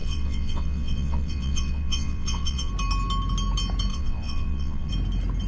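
Sheep bells clinking and ringing irregularly as a large flock of sheep moves along the road, one bell ringing on for a second or two around the middle, over a steady low rumble.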